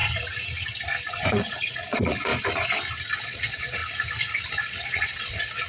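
Kitchen tap running steadily into a stainless steel sink while a cutting board is washed under the stream, with a few sharp knocks and clatters about one and a half to two and a half seconds in as the board is handled in the sink.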